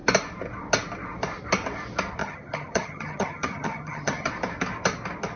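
Metal teaspoon stirring a porcelain cup of cappuccino, clinking lightly against the cup about three times a second from about half a second in, as the whipped coffee cream is mixed into the hot milk.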